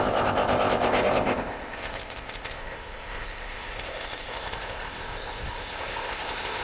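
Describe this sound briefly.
Steam railway sounds: coaches rumbling on the rails.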